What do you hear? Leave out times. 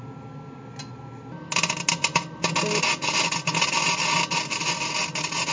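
Century FC90 flux-cored wire-feed welder's arc crackling as a bracket is welded onto a go-kart frame.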